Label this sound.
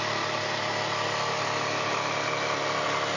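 jigsaw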